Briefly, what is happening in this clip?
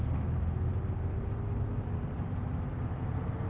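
Isuzu U-LV324K city bus engine running hard at high revs, recorded aboard.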